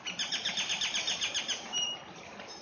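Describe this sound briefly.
Nias hill myna calling: scattered short whistles and chirps over a steady hiss.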